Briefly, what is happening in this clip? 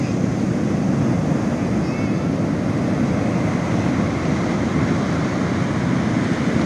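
Heavy ocean surf breaking on a beach: a steady rush of waves.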